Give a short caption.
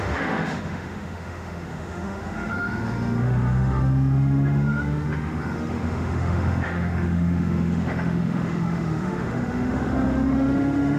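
An engine running under changing load: a low hum that climbs in pitch in steps and drops back several times, with a few sharp clanks.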